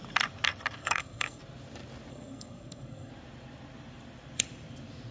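Clicks and clacks of a red-handled hand tool being handled and worked at the wiring of a Thermo King condenser fan motor: a quick run of five or six about half a second in, then one sharp click near the end. A low steady hum runs underneath.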